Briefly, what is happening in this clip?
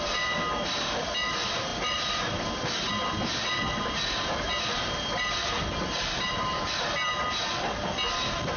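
Canadian National No. 89 steam locomotive close by, with a steady hiss of escaping steam.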